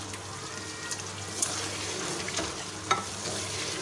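Chicken and potato curry frying and sizzling in an aluminium pot while a wooden spoon stirs it, with a few soft scrapes of the spoon on the pot. The masala is being fried until the water from the added yogurt dries off.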